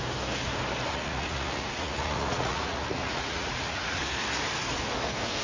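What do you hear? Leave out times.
City street traffic noise.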